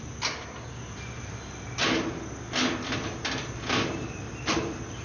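Stainless steel cabinet door of a gas grill being set on its hinge pins and swung, clacking against the sheet-metal cabinet: about seven sharp metal clicks and knocks, the loudest about one and a half and two and a half seconds in.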